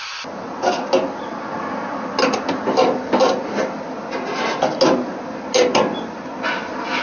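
Irregular light metallic clicks and taps as a thin metal rod touches the igniter plugs and burner of a Dainichi fan heater. The loudest taps come about two and a half and four and a half seconds in.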